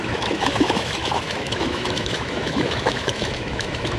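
Hooked rainbow trout splashing at the surface of the pond: an even wash of water noise with scattered small clicks.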